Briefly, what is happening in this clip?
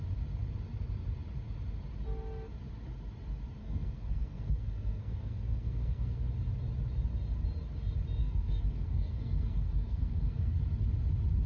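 Steady low rumble of a taxi driving through town traffic, heard from inside the cabin.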